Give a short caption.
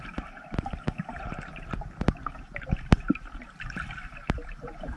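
Underwater ambience picked up by a submerged camera: scattered sharp clicks and crackles over a low rush of water.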